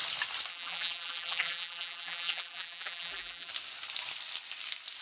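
Sliced onion, green capsicum, carrot and cabbage sizzling and crackling as they go into hot oil in a kadai: a steady, dense sizzle that cuts off suddenly at the end.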